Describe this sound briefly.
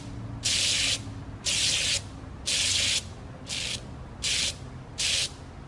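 Electromechanical flip-dot display running test patterns, its small magnetic discs flipping between black and yellow.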